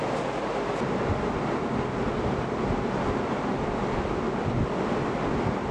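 Steady, even rushing noise with no distinct strikes or tones in it.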